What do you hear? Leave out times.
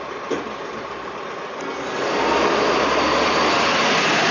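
Rubbish truck working.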